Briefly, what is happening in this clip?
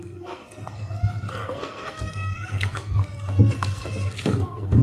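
Close-up eating sounds: chewing and mouth smacks, with fingers working rice on a steel plate making short irregular clicks.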